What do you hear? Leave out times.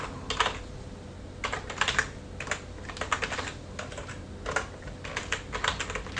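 Typing on a computer keyboard: irregular bursts of keystroke clicks with short pauses between them.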